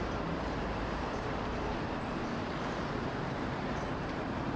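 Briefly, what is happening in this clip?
Steady city street traffic noise from passing road vehicles.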